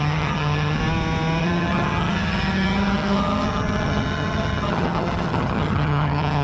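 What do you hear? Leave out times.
Onboard sound of a 100cc two-stroke kart engine racing at full throttle, its pitch climbing steadily as the kart accelerates down the straights.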